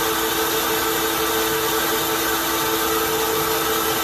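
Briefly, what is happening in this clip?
Router mounted in a router table running steadily.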